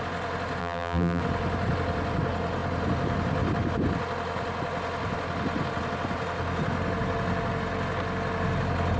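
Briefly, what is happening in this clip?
Kubota DC-105X combine harvester running.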